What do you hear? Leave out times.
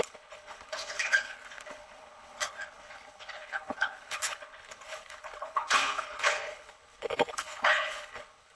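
Small metallic clicks and rattles of steel exhaust springs being stretched and hooked onto a snowmobile's exhaust pipe.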